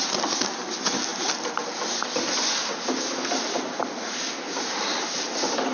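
Cloth duster wiping chalk off a chalkboard: soft, faint rubbing with a few sharp light taps scattered through it.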